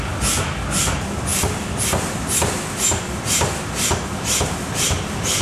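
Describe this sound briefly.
A 500 kg power hammer striking a red-hot round steel workpiece held in tongs on the die.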